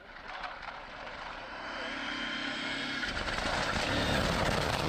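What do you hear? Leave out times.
Mitsubishi Lancer Evolution rally car approaching and passing at speed.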